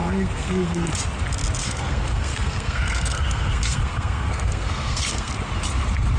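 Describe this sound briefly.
Outdoor ambience of people talking faintly at a distance over a low steady rumble, with scattered light clicks.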